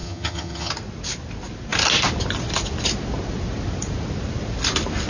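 Scissors cutting through a strip of printed card in a few faint, short snips, the loudest about one and a half seconds in.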